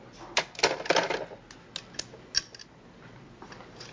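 Corded desk telephone's plastic handset being hung up on its cradle: a short run of clicks and clatters in the first three seconds.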